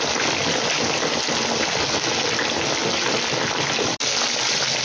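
Flour-coated butter snoek (ribbon fish) pieces deep-frying in hot oil in an electric deep fryer: steady, dense sizzling and bubbling, which cuts out for an instant about four seconds in.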